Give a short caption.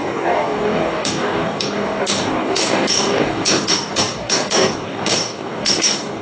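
Two metal Beyblades, Lightning L-Drago and a Pre Hybrid L-Drago, spinning in a plastic stadium with a steady whirr and striking each other in sharp metallic clicks.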